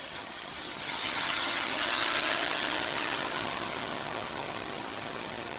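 Blizzard wind blowing steadily, with a gust swelling about a second in and easing off a couple of seconds later.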